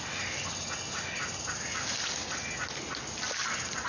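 Birds calling in short repeated calls over a steady, high, pulsing buzz, with two sharp clicks about three seconds in.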